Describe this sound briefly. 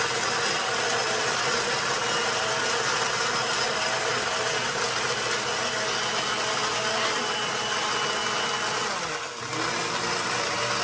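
Countertop blender motor running steadily, blending a watermelon drink.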